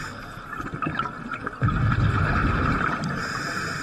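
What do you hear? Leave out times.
Scuba regulator breathing underwater.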